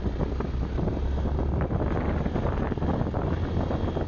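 A vehicle driving along a rough, broken hill track: a steady low engine-and-road rumble with wind buffeting the microphone.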